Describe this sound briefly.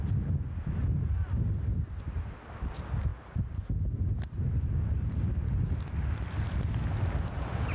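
Wind buffeting the camcorder microphone on an open beach.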